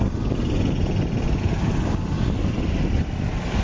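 Wind buffeting the microphone: a loud, uneven low rumble with no clear pitch, as golf carts drive past close by.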